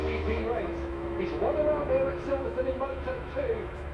Silverstone Circuit, Towcester, UK - british motorcycle grand prix 2022 ... moto grand prix ...
british motorcycle grand prix 2022 ... moto grand prix qualifying two ... zoom h4n pro integral mics ... on mini tripod ...